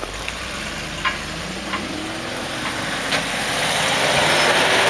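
Land Rover Defender 90's engine pulling under load and revving up as it climbs out of a rutted gravel gully, getting louder toward the end, with a rising hiss of tyres working over loose gravel and dirt and a few sharp ticks of stones.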